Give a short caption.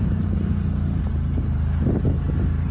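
Side-by-side UTV engine running while driving a rough dirt trail, its note rising and falling with the throttle.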